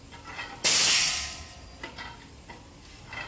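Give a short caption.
Drum-top fluorescent tube crusher shattering tubes fed into its chute.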